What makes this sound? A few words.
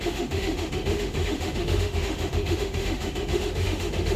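car starter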